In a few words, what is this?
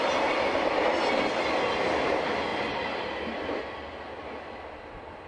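freight train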